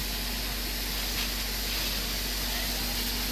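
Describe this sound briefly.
Steady engine drone with a constant hiss: a fire engine's pump running while firefighters spray water from a hose onto burning waste bins.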